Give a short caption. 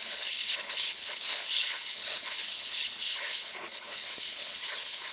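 Compressed-air blow gun hissing loudly and steadily as it blows swarf out of a lathe chuck's scroll, with a brief whistle as the air comes on. Underneath, a faint steady hum from the cordless screwdriver turning the chuck key.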